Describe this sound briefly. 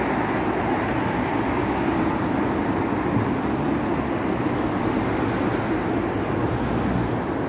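Steady road traffic noise from a wide multi-lane city street: the continuous rush of passing cars.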